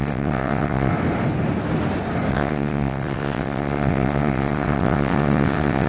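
Motorcycle running at a steady road speed, its engine and wind noise picked up by an action camera's built-in microphone.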